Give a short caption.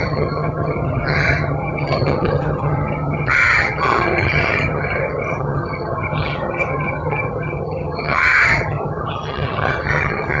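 House crows cawing.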